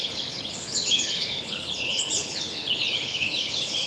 Soundscapes > Nature
Ambient soundscape of a Polish forest. Recorded in Poland, this track features various birdsong and natural background sounds typical for a forest environment. No human noise or mechanical sounds. Effects recorded from the field.